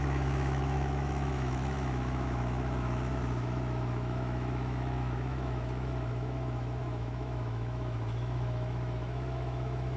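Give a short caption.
New Holland 5630 tractor's diesel engine running steadily under load while pulling a 19-tine cultivator through the soil, with a higher whine that wavers slightly in pitch over the engine note.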